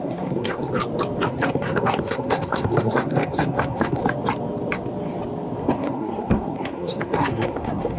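Italian salad dressing pouring from an upturned plastic squeeze bottle into a plastic measuring cup: a quiet run of quick crackling clicks and glugs. About six and a half seconds in comes a single thump as the bottle is set down on the stone counter.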